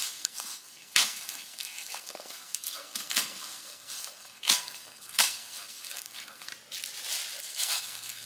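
Dry leaves and brush crunching and snapping as undergrowth is cleared by hand, with about six sharp knocks spread through it, two of them carrying a short metallic ring.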